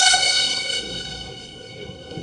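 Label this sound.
horn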